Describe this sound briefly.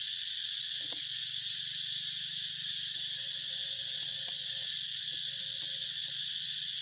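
A steady, unbroken chorus of insects, an even high-pitched drone, with a few faint soft sounds now and then beneath it.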